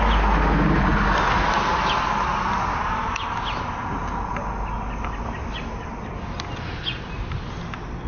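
A vehicle passes, loudest about half a second in, and its sound fades away over the next several seconds. Birds chirp throughout.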